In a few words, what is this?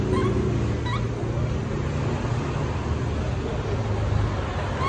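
monkey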